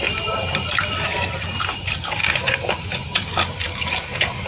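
Close-miked hand-eating sounds: fingers squishing and mixing rice with tomato-chili fish paste on a steel plate, then chewing. Scattered soft, wet clicks come at irregular moments.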